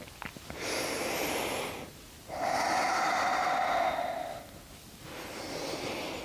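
A woman breathing faintly, paced to her movement. There is a short breath about a second in, then a longer, louder exhalation from about two and a half to four and a half seconds, and a faint brief breath near the end.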